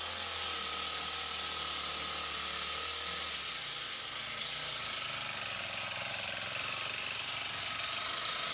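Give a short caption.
Honda GX35 four-stroke engine of a multi-tool running at working throttle, driving a pole hedge trimmer attachment against vines.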